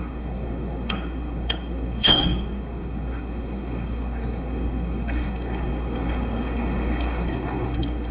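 Lemon juice squeezed from a metal hand-held lemon squeezer and dripping into a glass bowl of cream and condensed milk. Three sharp ringing clinks of metal against the glass, the third the loudest, come about a second and a half to two seconds in, followed by soft dripping and small ticks.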